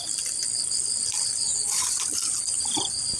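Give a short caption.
Insects chirring steadily at a high pitch, with scattered short clicks.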